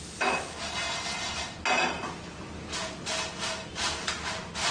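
Dried Byadgi red chillies being roasted in a non-stick pan and turned by hand, rustling and scraping in short uneven strokes through the second half. Two sharp knocks come in the first two seconds, the second ringing briefly.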